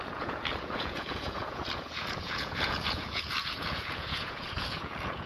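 Large radio-controlled helicopter, an XL Power Ego Drift, flying a display: its rotor blades whoosh and chop in rapid, uneven pulses as it manoeuvres. Wind noise on the microphone runs underneath.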